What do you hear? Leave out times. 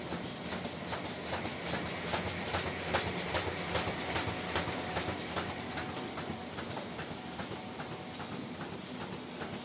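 Dakiou PY-950 roll-fed paper die-cutting and creasing machine running at high speed, about 157 cuts a minute: a steady, rhythmic mechanical clatter over a constant high hiss.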